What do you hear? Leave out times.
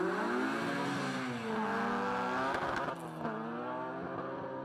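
Race cars' engines revving hard as they launch and accelerate in a drag race, the pitch climbing in each gear and dropping back at each gear change, several times over.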